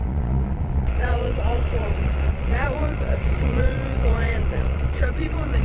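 Loud, steady low rumble inside an airliner cabin as the jet rolls along the runway, with voices talking over it from about half a second in.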